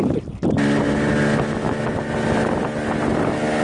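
Outboard motor pushing a fishing boat at speed: a steady engine drone over wind rushing across the microphone. It cuts in abruptly under a second in, after a moment of wind and water noise.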